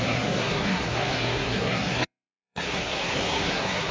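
Steady rushing noise of the sea surf washing over the shallows, with a low steady hum in the first half. The sound cuts out completely for about half a second a little over two seconds in, then the surf noise resumes.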